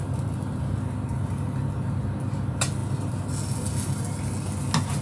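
Steady low hum of kitchen equipment, with two sharp clicks about two seconds apart.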